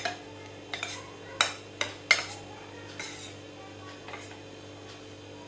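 A metal spoon clinking and scraping against a steel bowl as a ball is rolled in batter, several light clinks, mostly in the first three and a half seconds.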